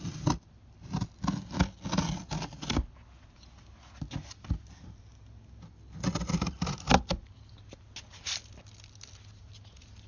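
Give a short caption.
Pocket knife slicing through packing tape on a cardboard box.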